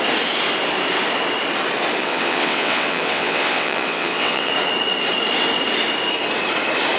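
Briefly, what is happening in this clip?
New York City subway R160 train running past on the near track and slowing into the station.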